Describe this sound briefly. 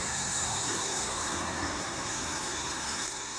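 Miniature 15-inch gauge steam locomotive running slowly, with a steady hiss of steam and noise of wheels on the rails.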